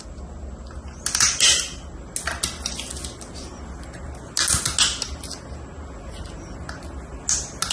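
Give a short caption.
Metal tin snips cutting through a stiff, crusted cloth wrapping.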